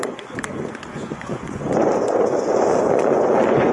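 Outdoor noise on the camera microphone at a grass football pitch, a steady rushing that is weaker at first and louder from about halfway in, with a few light knocks and faint voices.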